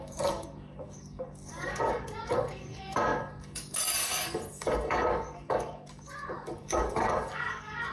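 Foil capsule on a wine bottle being cut and torn off with the knife of a waiter's-friend corkscrew, then the corkscrew handled on the bottle neck: irregular scrapes, clicks and crinkles, the loudest a crackling rustle about three and a half seconds in.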